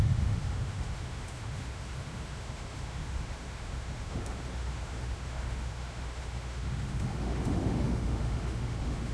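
Steady rain falling, with low thunder rumbling: a loud rumble right at the start that fades within about a second, and another swell of thunder around seven and a half seconds in.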